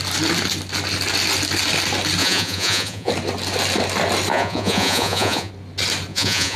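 Plastic packaging bag crinkling and a cardboard box being handled and set down, irregular rustling with a few light knocks. The sound stops abruptly shortly before the end.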